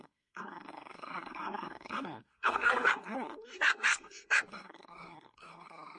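Chihuahua grumbling and growling in a long, wavering moan, then giving a few sharp barks in the middle before grumbling on more quietly. It is protesting at having her stick taken away.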